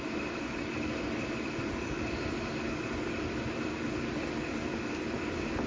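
A steady low mechanical hum, with a single sharp click near the end.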